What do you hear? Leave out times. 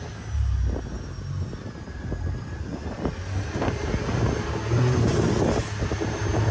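Can-Am Maverick 1000 side-by-side's V-twin engine running under throttle through sand dunes, its pitch rising and falling as the driver works the throttle, heard from inside the open cab with wind noise.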